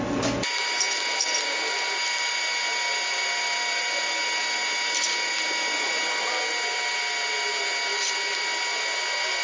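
TIG welding arc on a steel box: a steady hiss with a thin, constant high whine, starting about half a second in, with a few faint clicks.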